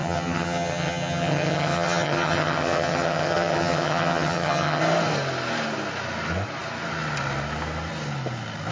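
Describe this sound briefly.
Off-road 4x4's engine revving up and easing off several times.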